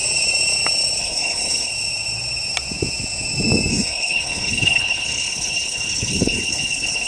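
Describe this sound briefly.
HK-600GT electric RC helicopter hovering and flying low: a steady high-pitched whine from its brushless motor and main gear, with small shifts in pitch as the rotor loads and unloads. A few sharp clicks and some low rushing gusts come through now and then.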